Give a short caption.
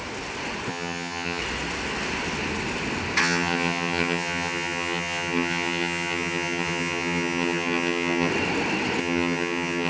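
PKP class EN57 electric multiple unit pulling away.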